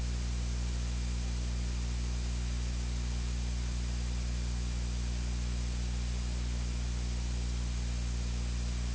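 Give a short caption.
Steady electrical hum with several overtones over a constant hiss.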